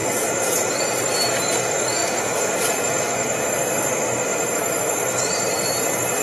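Rainforest ambience: a steady high insect drone and a few short rising chirps over a constant low rushing noise.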